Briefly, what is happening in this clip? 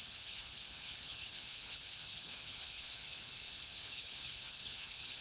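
A steady, high-pitched insect chorus.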